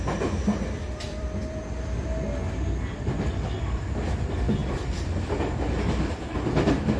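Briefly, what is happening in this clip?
Toei 6300-series subway train heard from inside the car.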